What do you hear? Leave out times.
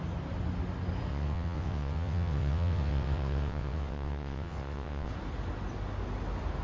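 Steady road traffic noise from a busy multi-lane road, a continuous hum of many cars.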